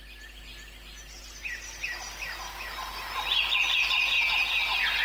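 Birdsong: many short overlapping chirps fading in and growing steadily louder, over a faint low hum.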